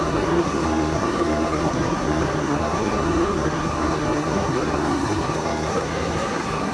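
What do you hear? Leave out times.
Meeting MD50D 18 kW air-to-water heat pump outdoor unit running: a steady hum from its compressor and twin fans.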